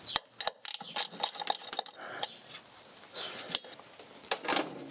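Hand tools clinking, knocking and scraping against metal in a car's engine bay while the air filter housing is being unbolted. Sharp clicks come in the first couple of seconds, followed by scraping.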